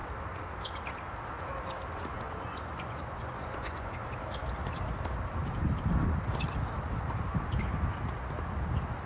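Tennis rally on a hard court: sharp pops of racket strings striking the ball and the ball bouncing, irregularly spaced a second or more apart, over a steady low rumble.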